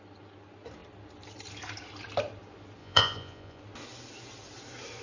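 Kitchen tap water running into a plastic measuring jug at a steel sink, with two sharp knocks about two seconds in. A steady hiss comes in near the end.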